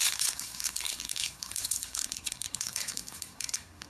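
Foil wrapper of a Panini Illusions football card pack crinkling and tearing as it is pulled open by hand: a dense run of crackles at first, then scattered crinkles.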